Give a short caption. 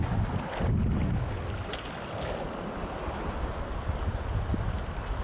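Shallow sea water lapping and sloshing close by, with wind rumbling on the microphone.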